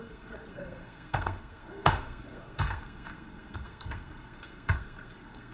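Keystrokes on a computer keyboard: about seven separate, unevenly spaced key presses, the loudest about one and a half seconds in.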